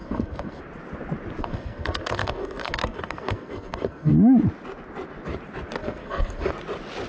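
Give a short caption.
A German Shepherd dog panting hard, with a few short voiced sounds rising and falling in between.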